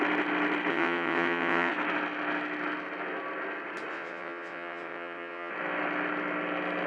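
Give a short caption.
Sangean AM radio's speaker hissing with static from a weak, distant station, with faint steady tones buried in the noise: an Emergency Alert System test's alert tones fading in and out.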